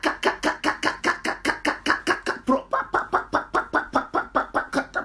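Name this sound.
woman's voice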